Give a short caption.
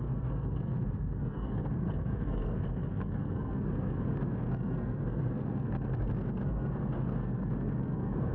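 Longboard wheels rolling steadily over street pavement: a continuous loud rumble with a faint, steady high tone above it.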